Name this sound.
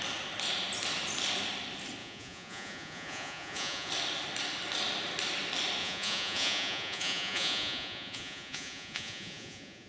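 table tennis ball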